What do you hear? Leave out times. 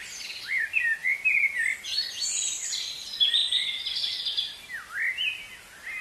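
Birds chirping and calling in a dense chorus of short, quick chirps.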